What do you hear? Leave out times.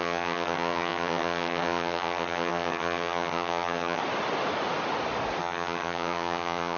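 Steady rush of river water, slowly fading over the stretch.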